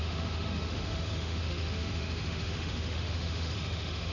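Helicopter in flight, heard from inside the cabin: a loud, steady drone of rotor and engine with a deep low hum under a wash of wind noise.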